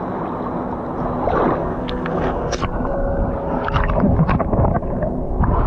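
Water sloshing and splashing close to the microphone, with irregular knocks and splashes, busiest in the second half.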